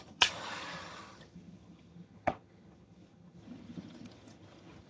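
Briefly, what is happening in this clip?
Handling sounds of tools and flooring pieces on a work board: light clicks and taps.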